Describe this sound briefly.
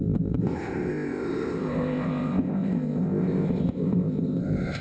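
Corvette V8 being revved hard and lifted off again and again while drifting, its pitch rising and falling in repeated sweeps, heard from on board the open-topped car.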